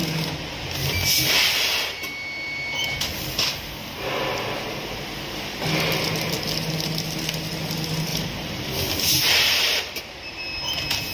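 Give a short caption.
Two-head automatic weighing and pouch-packing machine running through its cycle.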